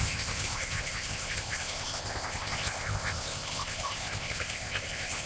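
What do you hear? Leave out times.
Shallow stream water trickling and flowing steadily over rocks.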